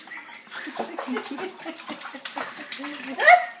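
A baby slapping and splashing the water in a plastic baby bathtub with her hands, in quick irregular splashes, with short baby vocal sounds between them. A loud rising laugh near the end.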